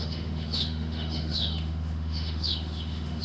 Fiorenzuola di Focara PU, Italia - Domenica pomeriggio
Seduti a riposare nel parco vicino alla chiesetta di Fiorenzuola di Focara una domenica pomeriggio. Ho usato uno Zoom H2n